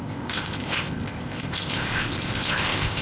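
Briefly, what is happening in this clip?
Paper sandwich wrapper crinkling and rustling as a chicken sandwich is unwrapped by hand.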